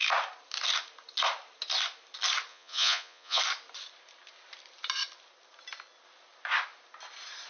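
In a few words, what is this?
knife chopping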